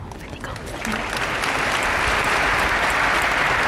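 Audience applause in a large hall. It starts faint about a second in and swells steadily.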